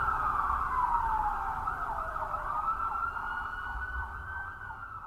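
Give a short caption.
Emergency vehicle siren wailing, its pitch sweeping slowly up and down with a faster warble over it and a low rumble underneath.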